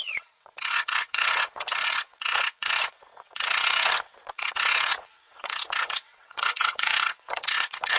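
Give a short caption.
Hand tools working a soft pine block: scratching strokes of a steel point scoring the wood.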